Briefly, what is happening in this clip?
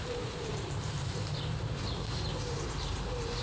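A pigeon cooing in short repeated phrases while small birds chirp, over a steady sizzle of venison frying in a pan on a small wood-fired stove.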